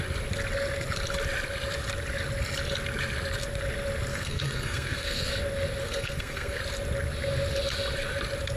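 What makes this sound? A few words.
kayak paddling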